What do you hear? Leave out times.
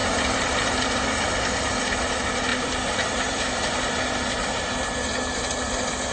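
Case IH 6130 combine harvester running while it harvests corn.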